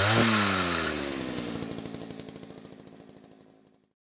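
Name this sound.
chainsaw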